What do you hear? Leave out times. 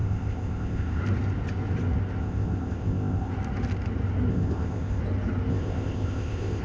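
Toei 5500 series electric train running, heard from inside the car as a steady low rumble.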